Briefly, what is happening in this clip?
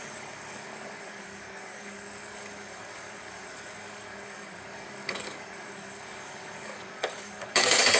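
Machine-mounted hydraulic breaker hammering into a log round to split it, in three bursts of rapid blows.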